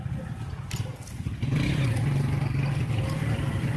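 An engine running steadily, rising in pitch and getting louder about two seconds in, with a single faint knock about a second in.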